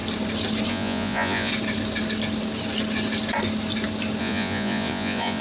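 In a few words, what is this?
fork and bowl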